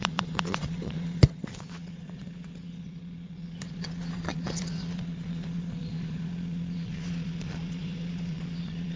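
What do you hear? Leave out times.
Cat 308 mini excavator's diesel engine running steadily under work, heard from a distance. A few sharp knocks cut through it.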